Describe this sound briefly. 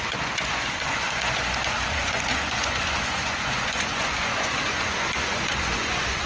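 Steady rain falling on the broad leaves of a loquat tree, with occasional sharp drips striking close by. A low rumble comes and goes underneath.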